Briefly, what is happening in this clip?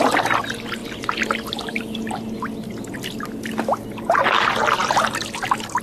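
Kayak paddle strokes in calm water.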